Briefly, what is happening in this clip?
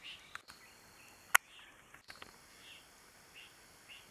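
Dawn bush ambience.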